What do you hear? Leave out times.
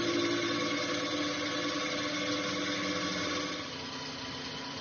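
A motor running steadily.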